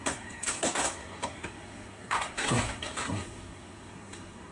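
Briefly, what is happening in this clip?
Irregular clatter of food-prep handling: light knocks and clicks of containers and trays on a stainless steel counter.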